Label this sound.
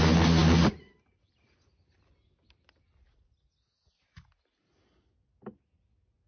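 pressure washer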